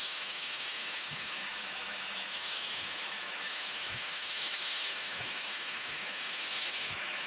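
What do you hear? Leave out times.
Abrasive sanding on a wooden vase spinning on a wood lathe.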